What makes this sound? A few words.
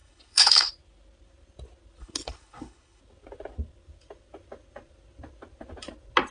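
pouring water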